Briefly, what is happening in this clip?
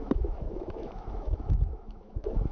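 Muffled underwater rumble and gurgling of water moving past an underwater camera, uneven and low, with a few brief dropouts.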